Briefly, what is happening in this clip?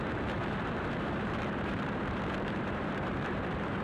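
Model airplane's propeller motor run up to high power right beside the onboard camera.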